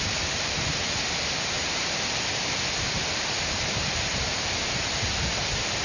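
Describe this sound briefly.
Steady rush of river water flowing over rocks, with occasional low gusts of wind buffeting the microphone.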